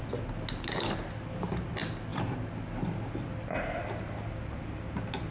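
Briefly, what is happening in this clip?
A steel test bolt being fitted through the pivot holes of a homemade wooden can crusher's lever arm: scattered light clicks and small knocks of metal and wood being handled.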